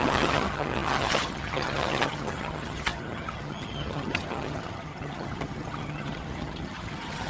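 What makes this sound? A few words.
water splash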